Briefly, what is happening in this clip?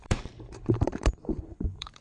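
Footsteps through dry bunchgrass and rock, with irregular knocks and rustles from the handled shotgun and its barrel-mounted camera.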